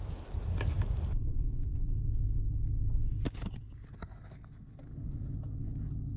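Low, steady rumble of a pickup truck moving slowly, heard from inside the cab, with a few short knocks and rattles.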